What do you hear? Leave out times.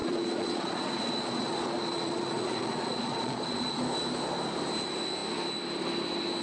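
Monolayer blown film extrusion line running: a steady mechanical hum and hiss with a thin, high, constant whine over it.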